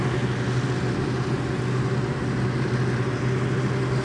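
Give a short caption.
Claas Jaguar 840 self-propelled forage harvester chopping maize under load, its engine and chopper running in a steady drone together with the tractor pulling the trailer alongside.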